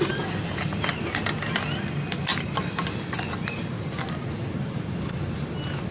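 Scissors cutting a stiff plastic milk-can lid: small scattered clicks and creaks of the blades in the plastic, with a sharp snap about two and a half seconds in and another near the end.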